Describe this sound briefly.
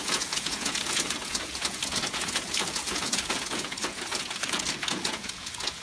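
Hail and heavy rain pelting standing water and wet ground.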